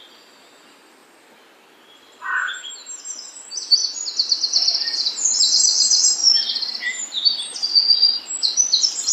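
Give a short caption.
Songbirds chirping and trilling in quick, high runs of notes.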